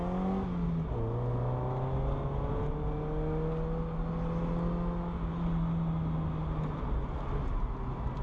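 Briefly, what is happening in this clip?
1994 Mazda Miata NA8's 1.8-litre four-cylinder engine pulling hard through an autocross course, heard from inside the open cockpit.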